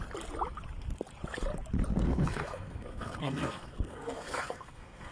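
Shallow seawater sloshing and splashing as people wade through it, with wind gusting on the microphone about one and a half seconds in.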